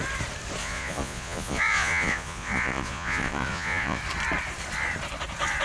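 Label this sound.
crow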